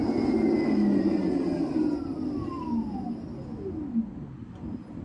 Soundscapes > Urban
final tram 9
finland, tram, hervanta